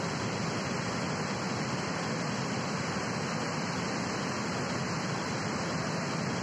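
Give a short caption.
The Yamuna River in flood: a torrent of floodwater rushing in a steady, unbroken roar.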